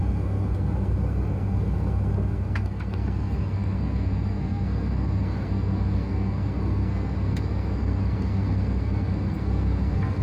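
Steady low drone inside an Airbus A320-200 cabin during pushback from the gate, with a couple of faint clicks.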